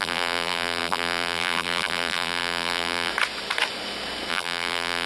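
About a dozen short, sharp clicks and taps at irregular intervals, the loudest about three seconds in.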